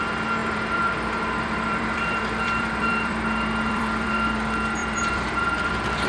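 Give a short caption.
Engines of intermodal yard equipment running steadily under a container gantry crane, with a steady high-pitched tone over them.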